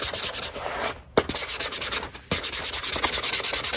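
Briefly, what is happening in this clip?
Leather upper of a boot being hand-sanded or rubbed with rapid back-and-forth strokes, making a steady scratchy hiss.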